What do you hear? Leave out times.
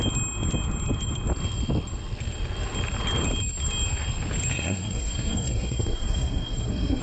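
Mountain bike rolling over a dry dirt singletrack: tyre rumble and the bike rattling and knocking over bumps, with heavy wind noise on the handlebar camera's microphone. A steady high-pitched whine runs throughout.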